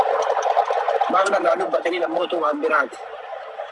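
Speech: a voice talking, thin-sounding with little bass, as over a live-stream call link, pausing briefly near the end.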